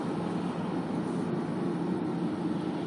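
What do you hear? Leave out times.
Car engine and road noise heard from inside a moving car.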